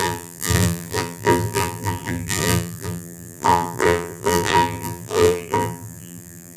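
A plastic spatula scraping and knocking against the aluminium pressure-cooker pot while stirring mustard seeds and spices tempering in oil. It is a quick, uneven run of strokes that stops shortly before the end.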